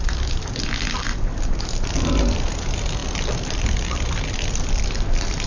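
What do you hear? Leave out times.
Water sputtering and hissing out of a partly frozen garden hose, irregular and crackly as it spits ice and slush through the blockage.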